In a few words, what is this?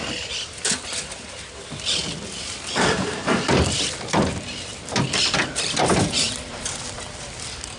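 handling gear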